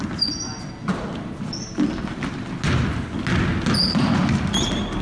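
Basketball being dribbled and bounced on a hardwood gym floor, with irregular thuds, and sneakers giving short high squeaks as players cut and shuffle during live play.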